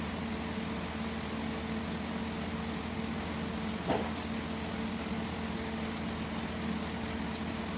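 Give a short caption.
Steady low mechanical hum from a running machine.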